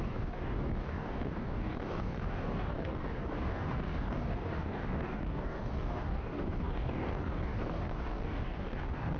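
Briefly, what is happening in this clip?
J-2X liquid-hydrogen/liquid-oxygen rocket engine firing steadily mid-burn in a full-duration static test: a continuous, deep, noisy rumble that holds an even level throughout.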